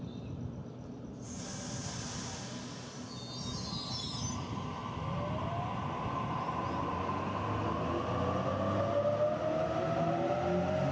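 Waratah double-deck electric train pulling away from a platform: a short burst of air hiss about a second in, then the traction motors' whine rising steadily in pitch as it picks up speed, with the rail noise growing louder.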